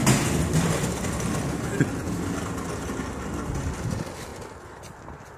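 Hand truck's wheels rolling over a concrete driveway, a steady rumble that fades as it moves away, with a small click about one and a half seconds in.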